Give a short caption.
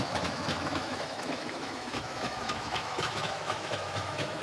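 LEGO tram driven by a Powered Up motor, running on plastic LEGO track: a faint motor hum with irregular light clicks of the wheels over the track.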